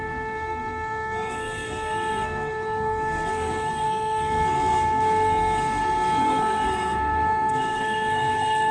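Train horn held in one long, steady note without a break, over the noise of passing traffic.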